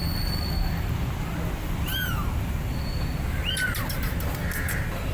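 Kittens mewing: two short high-pitched mews, each rising and falling, about a second and a half apart, over a low steady rumble.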